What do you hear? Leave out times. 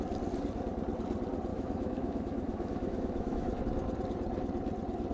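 A small fishing boat's engine running steadily at low speed, with no change in pitch.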